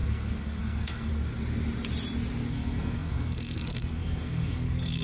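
Spinning reel with braided line: a sharp click about a second in, then three short hissing rushes of braid running off the open spool under a fingertip as the lure sinks. A steady low rumble runs underneath.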